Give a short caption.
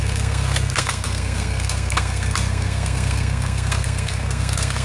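An engine idling steadily: a low hum that shifts slightly a couple of times.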